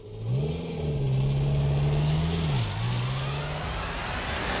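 A vehicle engine running and revving: its pitch climbs about half a second in, holds steady, dips briefly near three seconds and climbs again, with a rising rush of noise toward the end.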